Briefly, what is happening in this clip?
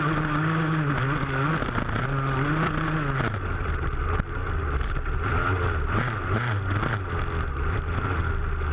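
Engine of a stubble-field cross racer under hard throttle, repeatedly revving up and dropping back as it shifts gear and slows for turns. A steady rush of wind and rough knocks from the bumpy field ride along with it.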